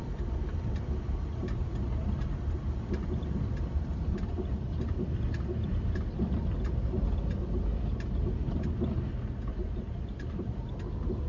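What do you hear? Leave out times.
A car driving on an unpaved dirt road, heard from inside the cabin: a steady low rumble of tyres and engine, with scattered light ticks throughout.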